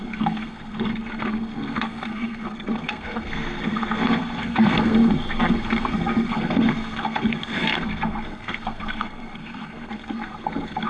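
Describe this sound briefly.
Water splashing and lapping against the hull of a sailing dinghy under way, with wind buffeting the microphone and scattered knocks and clicks from the boat.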